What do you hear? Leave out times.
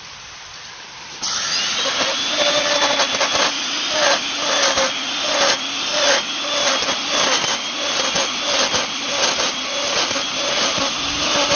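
Electric hand router cutting a slot into a palm-wood beam.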